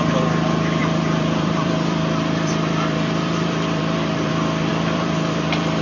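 Steady low mechanical drone with a few held higher tones over a faint hiss, unchanging in level.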